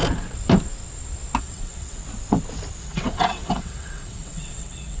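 Footsteps on a wooden boardwalk: a few scattered, uneven thuds on the planks, over a faint steady high-pitched tone and quiet outdoor background.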